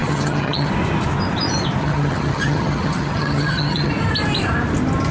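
European goldfinch twittering: scattered short, high chirps with a few quick runs of softer, lower notes.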